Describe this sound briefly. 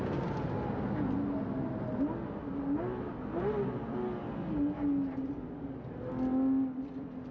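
Porsche 997 GT3 RS Mk2's flat-six engine heard from inside the cabin at full throttle.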